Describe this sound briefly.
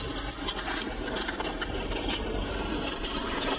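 Wind rumbling on a chest-mounted action camera's microphone as a Yeti SB75 mountain bike rolls along a dirt trail, with the tyres scraping on dirt and the bike rattling over the bumps.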